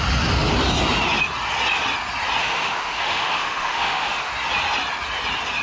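Train of Corail passenger coaches passing close by. A rush of wheels on rail swells to its loudest a second or two in, with one sharp click, then runs on steadily with a faint high squeal as the coaches go past.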